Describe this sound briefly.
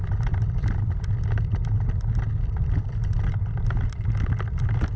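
Bicycle riding uphill over cobblestones: a steady low rumble with a dense rattle of small knocks from the stones.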